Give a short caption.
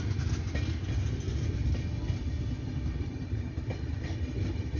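LHB passenger coaches of an express train passing close by at speed: a loud, steady rumble of wheels on the rails with rapid clattering over the rail joints.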